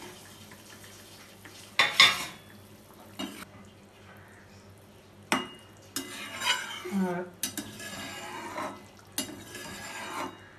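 A loud metal clatter about two seconds in, then a metal spatula stirring and scraping through watery curry in a metal pan, with several sharp clinks against the pan.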